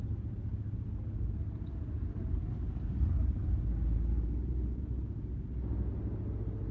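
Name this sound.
vehicle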